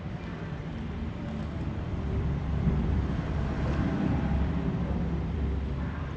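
Road traffic going by: a steady low rumble that swells as a vehicle passes, from about two and a half seconds in, then fades.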